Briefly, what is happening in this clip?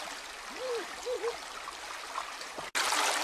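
Shallow, stony river water rushing and splashing around wading legs.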